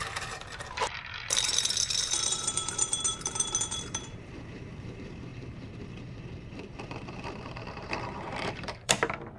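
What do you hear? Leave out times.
A chain-reaction contraption of lab glassware, PVC pipe and marbles running step by step: scattered mechanical clicks and knocks.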